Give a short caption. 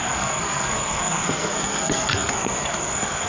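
A steady, high-pitched drone of insects singing in the vegetation.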